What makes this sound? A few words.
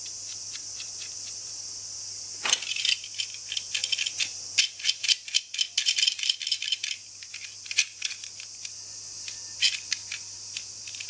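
toy tools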